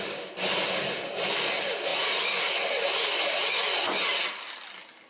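Electric drill boring a hole through a small PVC pipe, running in a few bursts, with a sharp click about three and a half seconds in, then winding down and stopping about four and a half seconds in.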